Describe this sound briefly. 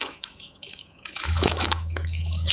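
Fingers working massage cream over skin: soft wet squishing with scattered sharp clicks.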